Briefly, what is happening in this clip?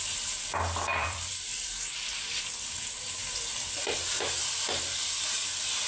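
Mashed sweet potato sizzling in hot ghee in a frying pan while a perforated metal spatula scrapes and knocks against the pan.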